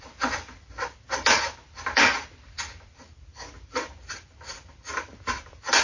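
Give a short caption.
Irregular clicks, scrapes and light rattles as the handlebar of an Eskuta KS350 electric scooter is worked onto the top of its stem.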